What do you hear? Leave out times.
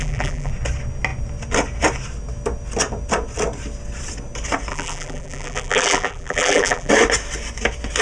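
Handheld edge-distressing tool scraped along the edges of cardstock strips, roughing up the paper edges.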